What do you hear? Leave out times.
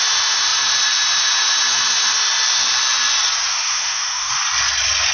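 Angle grinder with a sandpaper disc sanding the face of a spinning Toyota Kijang brake disc rotor, a steady grinding hiss, smoothing the scored rotor so the brakes grip fully.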